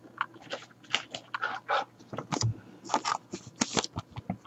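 Thin clear plastic rustling and crinkling as a trading card is handled, in a string of short, irregular scratchy sounds.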